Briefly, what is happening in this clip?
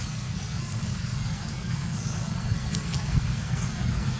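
Steady low rumble of a motor vehicle engine running nearby, with a few faint high chirps and light clicks over it.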